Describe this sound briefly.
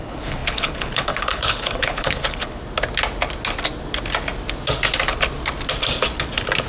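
Typing on a computer keyboard: a couple of lone key clicks.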